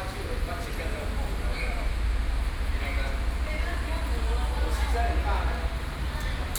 Outside the airport, Airports near ambient sound